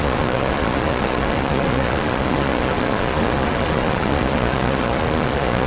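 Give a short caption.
Colored pencil scratching on paper in many short strokes as a drawing is colored in, over a faint steady hum.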